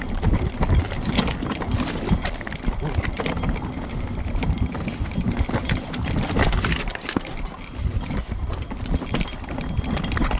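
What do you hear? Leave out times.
Mountain bike rattling and clattering over loose rocks and stones on a fast descent, a continuous dense run of knocks from tyres, frame and drivetrain, over a constant low rumble.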